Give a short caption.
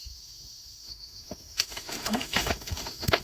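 Insects chirring steadily in a high, rapidly pulsing trill, with scattered soft knocks and rustles of handling.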